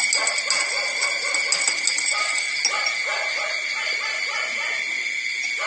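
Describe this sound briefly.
Newborn puppies whimpering and squeaking in short, wavering calls while nursing.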